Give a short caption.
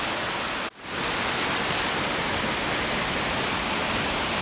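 Loud, steady rushing of whitewater rapids in a mountain river.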